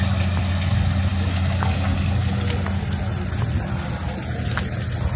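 Water from a tiered stone fountain splashing and trickling steadily, with a steady low hum underneath.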